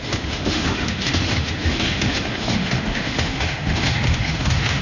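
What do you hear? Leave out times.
Plastic wheels of a toy doll stroller rolling and rattling over a tile floor.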